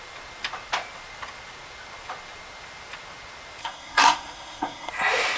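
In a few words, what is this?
clicks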